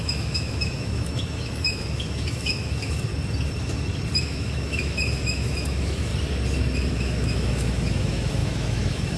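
A steady low rumble of distant road traffic, with short high chirps repeating irregularly over it.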